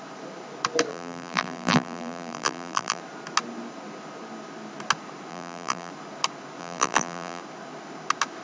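Computer mouse clicks: about fifteen sharp clicks at irregular intervals, several in quick pairs, the loudest about one and a half seconds in, over a faint steady hiss.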